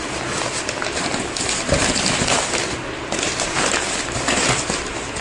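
Brown kraft packing paper crinkling and rustling as hands fold it over and press it down, a run of dry crackles with louder rustles about two seconds in and again near four and a half seconds.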